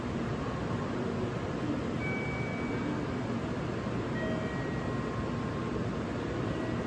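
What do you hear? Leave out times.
Steady rumble of a Shinkansen station platform with a train standing alongside, with a few faint short high tones now and then.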